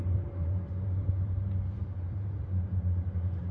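A steady low mechanical hum with no distinct events.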